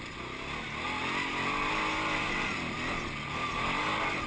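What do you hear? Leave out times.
Dirt bike engine running, heard on board over the front wheel, its revs rising and falling several times as the rider throttles on and off along a rough track.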